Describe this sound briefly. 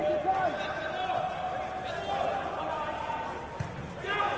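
Football players' shouts and calls on the pitch of an empty stadium.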